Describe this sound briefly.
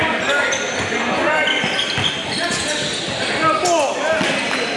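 Basketball bouncing on a hardwood gym floor, with players' footsteps and indistinct voices and shouts throughout.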